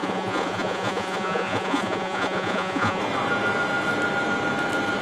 Gare du Nord, Paris, France - Gare du Nord - ambiance - départ d'un TER
Gare du Nord
départ d'un train TER en direction de Beauvais
ZOOM F3 + AudioTechnica BP 4025
France métropolitaine, France, 3 October